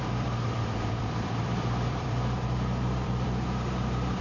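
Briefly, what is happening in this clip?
Cessna 150's Continental O-200 four-cylinder engine and propeller droning steadily, heard from inside the cockpit.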